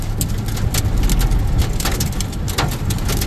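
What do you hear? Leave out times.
Heavy rain pelting the windshield and roof of a moving car, heard from inside the cabin as a dense, steady patter of drop impacts.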